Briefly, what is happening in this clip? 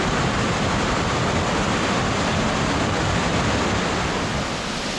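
Steady, even rush of falling water from a tall waterfall.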